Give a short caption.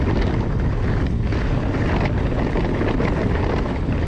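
Mountain bike ridden over a rough trail, heard on a bike-mounted action camera: a steady rush of wind on the microphone and tyre noise, broken by frequent short knocks and rattles from the bike.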